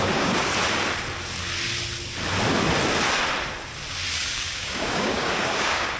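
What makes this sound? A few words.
ocean waves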